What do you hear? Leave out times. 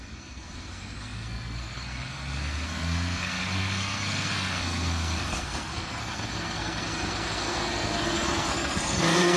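A Bridgeport side-loading garbage truck drives up, its diesel engine growing louder and changing pitch as it comes.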